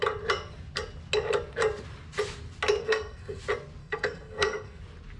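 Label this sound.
wrench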